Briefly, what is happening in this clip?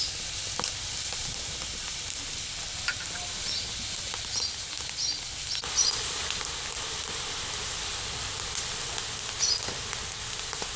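River mussels grilling in their shells over an open fire: a steady sizzle with crackling pops as the juices bubble.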